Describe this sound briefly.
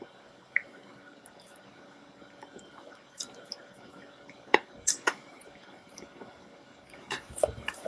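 Close-miked wet mouth sounds of eating soft chocolate raspberry mousse cake: lips smacking and squishing.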